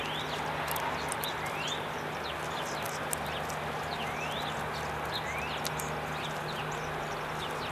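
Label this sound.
bird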